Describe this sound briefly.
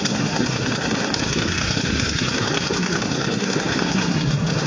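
Diesel engine of a loaded Mitsubishi Fuso Colt Diesel dump truck running under load as the truck drives through shallow river water and over gravel.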